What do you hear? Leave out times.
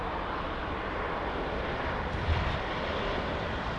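Boeing 737-800 airliner's CFM56-7B jet engines running as the aircraft rolls along the runway and taxis past.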